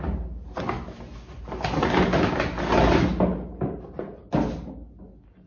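Stiff paper shopping bag rustling and crinkling as it is handled and a box is pulled out of it, loudest about two to three seconds in, then one sharp knock about four seconds in.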